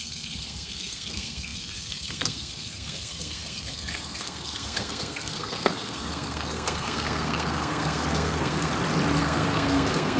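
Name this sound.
knife chopping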